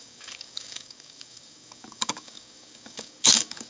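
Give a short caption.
Screwdriver and small screws clicking and tapping against the metal housing of a 1930s Syntron electric hammer as it is screwed back together, in scattered irregular clicks with a few short scraping bursts.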